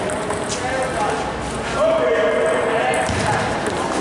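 Table tennis ball clicking sharply off the paddles and table at an irregular pace during a rally. A voice calls out loudly about two seconds in.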